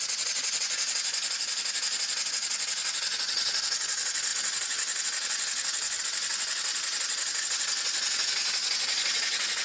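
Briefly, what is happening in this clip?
Home-built stationary steam engine running fast on compressed air, with a lot of steady exhaust noise: a loud hiss of rapid exhaust puffs from an exhaust port that the builder says should have been larger.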